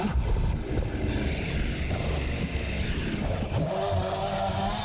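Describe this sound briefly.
Gas chainsaw running, revving up in several bursts as it cuts through deck boards and dropping back between cuts.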